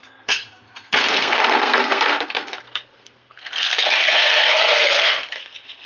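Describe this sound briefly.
A knife blade cracking the tips off water snail shells, a few sharp separate cracks.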